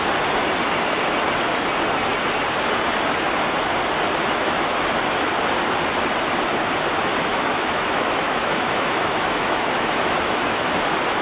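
A steady, even hiss, like rushing water, with a faint high whine. No distinct knocks or animal calls stand out.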